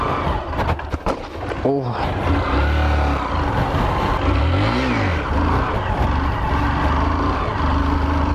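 Honda Fan 125 single-cylinder four-stroke motorcycle engine held at steady revs with the throttle blipped up and back down a couple of times, while the bike is ridden in a tight wheelie circle.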